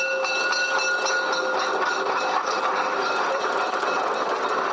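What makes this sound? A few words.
train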